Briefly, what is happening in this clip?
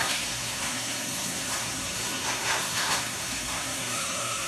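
Robotic CNC router cell running: a steady machine hum with one constant tone.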